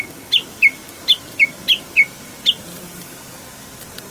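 A small songbird singing a run of short, clear notes that alternate high and low, about three a second, stopping about three seconds in.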